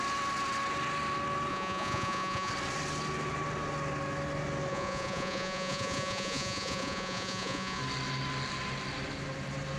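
Tiger 1 tank on the move: its V12 petrol engine running steadily under load, with a steady high whine held over the rumble, as the tracks churn through dirt.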